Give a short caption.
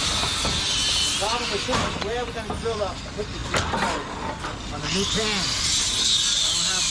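A steady rushing background noise runs throughout.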